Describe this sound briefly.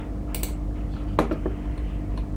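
A few faint, separate computer mouse clicks over near silence with a low steady hum.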